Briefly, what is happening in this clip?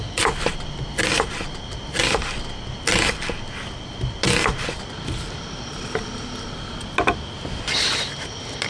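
A knife chopping vegetables on a wooden cutting board: scattered sharp knocks.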